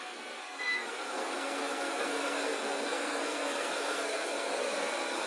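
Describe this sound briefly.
Dser RoboGeek 23T robot vacuum cleaner running in maximum suction mode.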